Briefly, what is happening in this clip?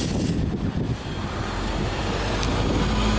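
Isuzu Erga Type-B non-step city bus driving past.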